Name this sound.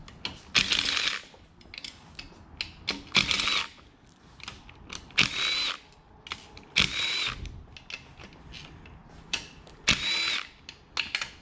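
power drill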